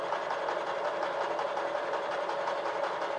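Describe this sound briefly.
Vertical milling machine running steadily, an end mill taking a light skim cut across a part under power feed, with a constant tone over a fine rapid chatter of the cutter.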